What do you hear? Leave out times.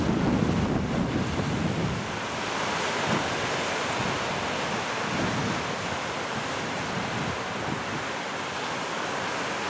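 Ocean surf: small waves breaking and washing up a sandy beach in a steady hiss.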